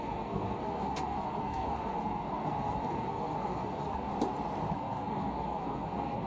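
Steady running noise of a locomotive-hauled sleeper coach, heard from inside the car as it rolls along the rails, with a few light ticks.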